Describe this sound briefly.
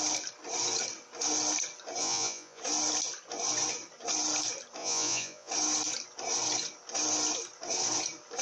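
Electrolux Turbo Limpeza 8 kg top-loading washing machine agitating a load of blankets, with the turbo setting off.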